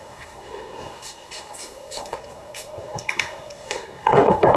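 Perfume atomiser sprayed about four times in quick succession near the end, short loud hisses, after some faint clicks of the bottle being handled.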